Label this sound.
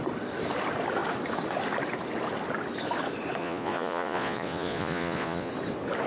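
river water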